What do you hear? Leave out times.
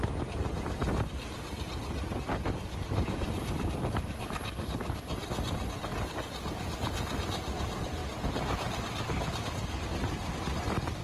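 A moving passenger train hauled by a WDM-3D diesel locomotive: the locomotive's ALCo-type engine is chugging as it works to pull the train, over the rumble and clatter of wheels on the rails.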